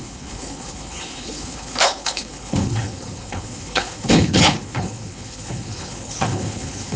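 A door being opened and shut: a few sharp clicks and knocks from the latch and the door, the loudest two in quick succession about halfway through.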